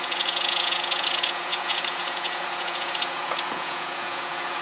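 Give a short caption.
Hand sanding of a carved walnut tray.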